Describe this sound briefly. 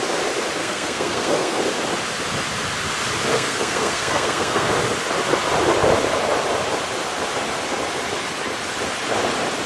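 Surf breaking on a sandy beach in waves that swell and fade.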